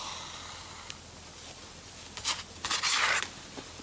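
Sewing thread drawn by hand through fabric: a soft rustle at first, then two short rasping pulls past the middle, the second longer and the loudest.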